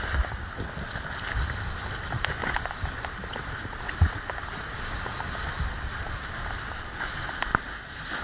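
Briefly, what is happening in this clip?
Kiteboard planing over choppy water: a steady rush of water and spray, broken by irregular slaps and knocks as the board hits the chop.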